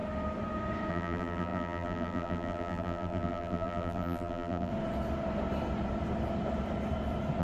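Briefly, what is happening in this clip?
Kawasaki Heavy Industries C151 metro train heard from inside the car while running along the line.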